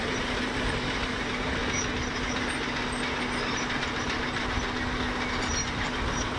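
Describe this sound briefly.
Allis-Chalmers HD-6 crawler tractor's engine running hard under load as it pulls a weight-transfer sled, loud and steady.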